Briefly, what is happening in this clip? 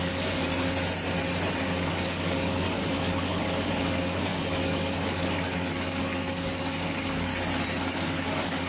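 Mobile rail flash butt welding machine running with a steady, unbroken machine drone and a constant low hum.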